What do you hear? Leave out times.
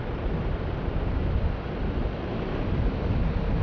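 Car driving on the road.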